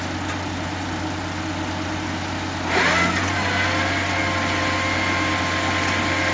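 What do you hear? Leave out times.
Diesel engine of a crawler-mounted rotary drilling rig running steadily.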